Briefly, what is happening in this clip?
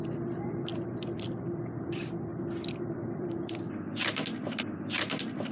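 Plastic juggling rings clicking and clacking as they are thrown and caught, sharp clicks at an uneven pace over a steady background hum.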